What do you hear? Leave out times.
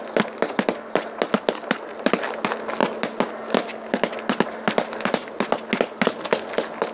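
Cloth ink dabbers tapping rapidly on damp paper pressed over an engraved rock face, inking a Chinese-style rubbing.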